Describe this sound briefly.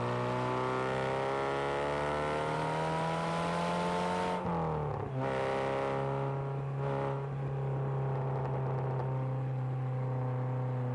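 Ford 2.0 Zetec four-cylinder engine in an MG Midget driven hard on track.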